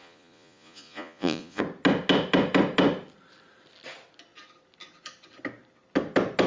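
Hammer tapping a screwdriver against the steel snap ring in the valve housing bore of a Ford power steering gearbox, working it around to loosen it in its groove. A quick run of taps comes about one and a half seconds in, then a couple of single taps, then a short run of three or four near the end.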